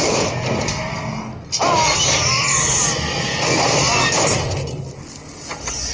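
Film soundtrack playing on a TV: a steady low rumble with brief voice-like cries over it.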